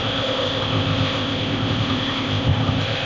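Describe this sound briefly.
Vintage 40 hp Johnson two-cylinder two-stroke outboard running steadily at speed, pushing a runabout over the water. The motor is freshly rebuilt and runs smoothly.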